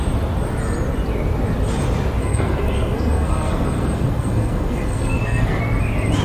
Paysage sonore du parc du Verney à Chambéry, au printemps.
France métropolitaine, France, 8 April 2019, 18:20